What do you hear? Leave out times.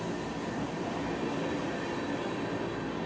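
Loaded freight train of open-top coal hopper cars rolling past close by: a steady, loud rumble of steel wheels on the rails.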